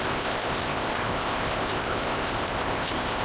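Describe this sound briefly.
Steady pouring rain: an even hiss with many small drop ticks scattered through it.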